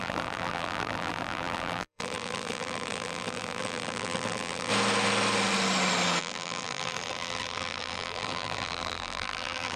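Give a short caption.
International 3588 tractor's 7.6 L six-cylinder turbo diesel running steadily, with two brief gaps in the sound.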